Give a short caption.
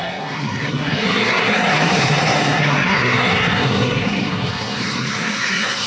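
Heavy rain hissing on a wet road while a city bus drives past.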